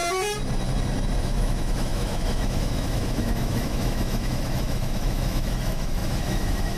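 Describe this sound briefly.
Ashok Leyland Viking bus's diesel engine running steadily at cruising speed, heard inside the driver's cabin.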